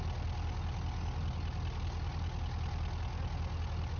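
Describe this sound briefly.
Class 35 Hymek diesel-hydraulic locomotives with Maybach engines idling, a loud steady low drone.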